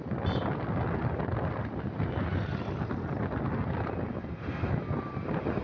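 Wind buffeting the microphone over the steady rumble of a moving vehicle. A brief high-pitched sound cuts through about half a second in.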